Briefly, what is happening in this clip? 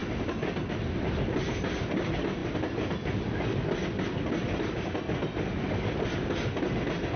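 Loaded PPLX coal hopper cars of a freight train rolling past, their steel wheels clacking steadily over the rail joints.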